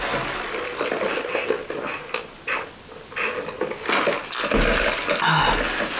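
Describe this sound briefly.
Close-up eating sounds: chewing and mouth noises, with a few sharp knocks as a large fast-food drink cup is picked up and set back down on the table.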